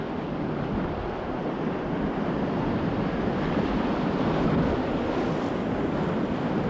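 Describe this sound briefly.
Rushing river rapids heard from inside an open canoe running them: a steady roar of whitewater and waves breaking around the hull, with wind on the microphone.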